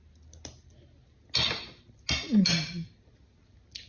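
Close-up mukbang eating sounds: a few sharp, crunchy bites into raw red bell pepper and chewing, about one and a half to three seconds in, with a short hummed 'mm' from the eater. A faint click about half a second in.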